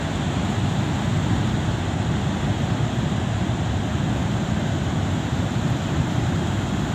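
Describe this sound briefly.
Steady rush of water pouring through a weir's open sluice gates.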